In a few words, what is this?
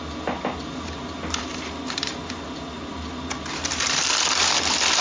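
paper wrapper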